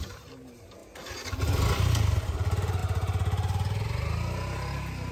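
A short thump, then an engine starts about a second in and runs steadily with a rapid even beat, easing off slightly toward the end.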